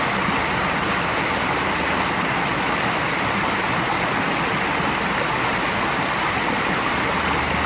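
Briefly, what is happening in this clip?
Forest stream rushing over rocks.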